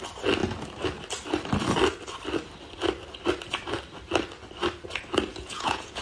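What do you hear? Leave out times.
Crushed ice being bitten and chewed: a dense, irregular run of crisp crunches and crackles, with no pause.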